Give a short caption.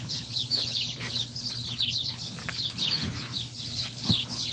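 A flock of small birds chirping continuously, a dense high chatter of many quick calls, over a steady low hum.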